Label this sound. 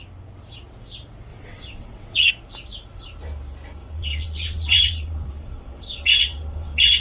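budgerigar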